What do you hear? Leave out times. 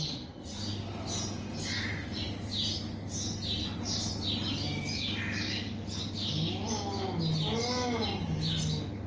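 Small birds chirping busily throughout over a steady low hum.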